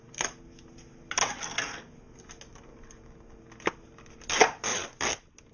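Plastic clicks, rattles and scraping from a laser-printer toner cartridge being handled while its shipping tab is pulled off. Scattered sharp clicks, with a longer scrape about one and a half seconds in and a louder cluster of scrapes about four and a half seconds in.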